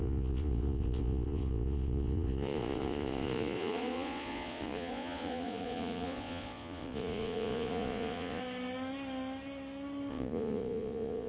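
A drag car launches about two seconds in after a loud steady drone. Its engine then revs hard down the strip, the pitch climbing and breaking at gear changes around seven and ten seconds in.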